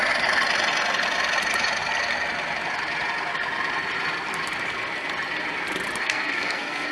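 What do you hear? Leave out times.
Sound-fitted OO gauge model diesel locomotive: its DCC sound decoder plays a diesel engine working under load, mixed with the train's wheels running on the track as it hauls a rake of tank wagons past.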